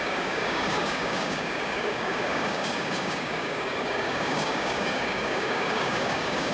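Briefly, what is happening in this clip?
Container freight wagons rolling past on the adjacent track: steady wheel-on-rail rumble with irregular clicking as the wheels cross rail joints.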